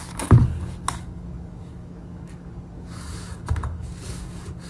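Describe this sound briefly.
Scoring tool drawn along a ruler into cardstock: a series of short scratchy strokes.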